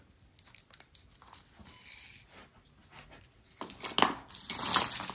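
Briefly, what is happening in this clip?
Costume jewelry being handled and untangled.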